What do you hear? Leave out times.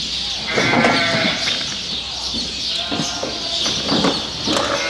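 Sheep bleating, several separate calls in turn, over a steady hiss.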